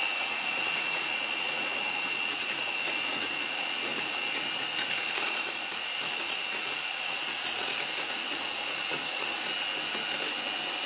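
Electric hand mixer running at a steady speed, its motor giving a constant high whine as the twin beaters whisk a runny cocoa, sugar, cornflour and milk batter in a glass bowl.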